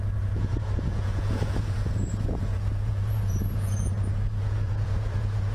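Fishing vessel's engine running steadily under way: a constant low drone, with a rush of wind and water over it.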